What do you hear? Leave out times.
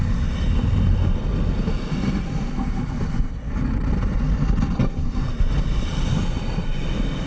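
Fingers rubbing and scratching over the surface of a large glowing white sphere close to the microphone: a continuous rumbling, scratchy texture with a few brief dips.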